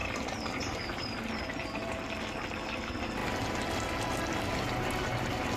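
Chicken curry simmering in a kadhai, the masala gravy bubbling with a steady wet hiss that gets a little brighter about three and a half seconds in.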